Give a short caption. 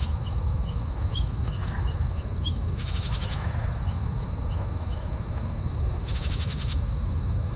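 Steady high-pitched insect chorus.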